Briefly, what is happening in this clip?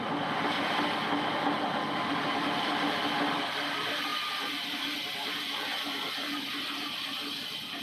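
Large vertical band saw cutting lengthwise through a big log: a steady, loud run with a low hum and a high whine over the rasp of the blade in the wood.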